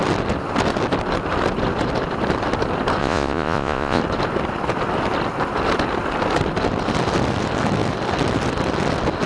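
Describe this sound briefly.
Wind noise on a racing road bike's camera microphone: a steady, loud rush of air at riding speed, with scattered knocks.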